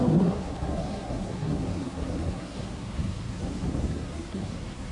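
A thunderclap breaks suddenly at the start, loudest for about a second, then rumbles and fades over the following seconds, over steady rain.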